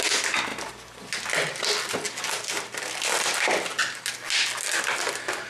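Latex modelling balloons squeaking and creaking as hands twist them into bubbles, an irregular run of sharp rubbery squeaks and clicks.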